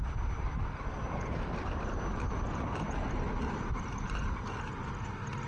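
Losi Rock Rey RC rock racer's electric drivetrain whirring steadily as it rolls slowly over a concrete sidewalk under the load of a small child riding on it, with tyre noise on the pavement and a few light ticks.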